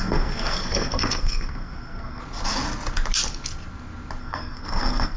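Trading cards and their packaging being handled: a string of light clicks and rustles, with one sharper click about three seconds in.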